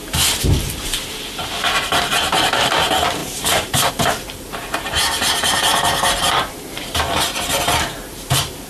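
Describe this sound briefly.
Gloved hands rubbing and scraping over the plastic top case of a Commodore 16 in short, uneven strokes.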